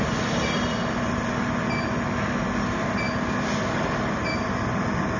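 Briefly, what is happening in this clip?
Vacuum induction melting furnace equipment running while melting, its vacuum pumps and induction power supply giving a steady machine hum with several held tones.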